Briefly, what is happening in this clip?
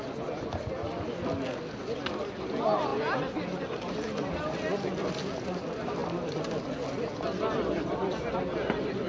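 Crowd of people talking over one another, a steady babble of many indistinct voices.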